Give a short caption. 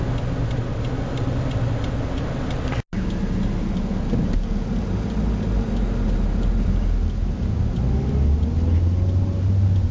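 A car engine and tyre noise running steadily, heard from inside the cabin of a moving car.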